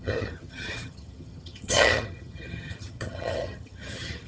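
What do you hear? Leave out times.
Heavy breathing of a person doing kettlebell squats.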